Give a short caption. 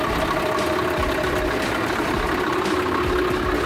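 Scania R620's V8 diesel engine idling steadily, heard from close by at the front of the truck.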